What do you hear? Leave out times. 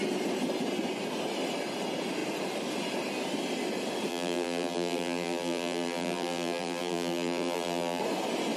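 Freight train of covered hopper wagons rolling past close by, the wheels rumbling steadily over the rails.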